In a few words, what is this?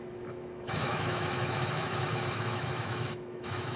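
aerosol spray can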